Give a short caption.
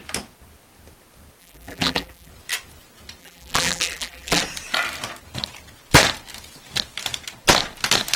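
Scattered sharp clicks, knocks and crinkling as the broken plastic housing and circuit boards of a smashed alarm clock are handled.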